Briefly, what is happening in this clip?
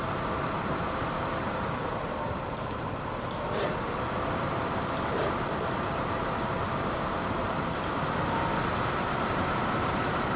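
Lenovo ThinkStation P3 Ultra's cooling fans running at idle: a steady whir with faint whining tones.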